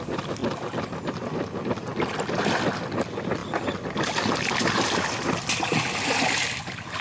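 Water sloshing and splashing around several people wading chest-deep through a pond, with irregular splashes throughout and a louder splash near the end as a large fish thrashes in their hands.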